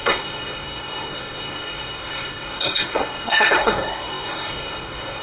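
Glaze-fired ceramic bowls clinking against hard ceramic as a bowl is lifted out of an electric pottery kiln: two soft knocks at the start, then two quick clusters of sharp, ringing clinks about two and a half and three and a half seconds in.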